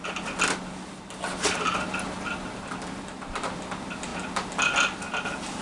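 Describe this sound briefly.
Foam parts of an RC model plane squeaking and creaking in short irregular bursts as they are handled and pushed together, over a steady low hum.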